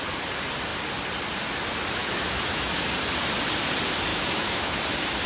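Tropical-storm wind rushing through tall pine trees, swelling in a gust to its loudest about three and a half seconds in.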